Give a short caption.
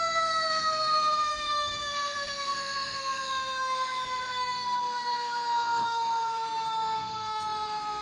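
Fire engine's mechanical siren winding down after being sounded. One long, slowly falling wail, with its pitch and loudness sinking steadily as the rotor coasts to a stop.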